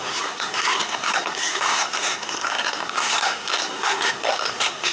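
Scissors snipping through a paper party hat, a run of irregular short snips with the paper rustling as it is turned in the hand.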